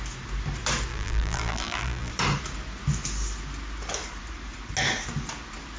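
Several sharp, irregular clicks over a low steady hum, the loudest about four and a half seconds in.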